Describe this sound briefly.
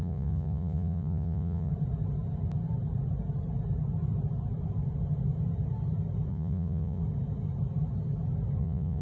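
Steady low rumble inside a jet airliner's cabin in flight: turbofan engine and airflow noise heard from a window seat over the wing.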